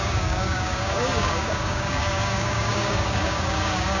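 A quadcopter drone's propellers giving a steady, faint hum as it hovers, pulling on a line to tow a second drone out of a tree.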